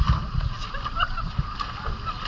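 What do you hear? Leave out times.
Outdoor riverside noise: an uneven low rumble that swells and fades, with faint distant voices.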